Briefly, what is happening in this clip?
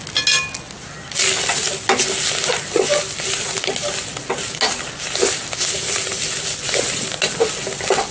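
Wooden spatula stirring water spinach (kang kong) in an enamel pot over a gas flame.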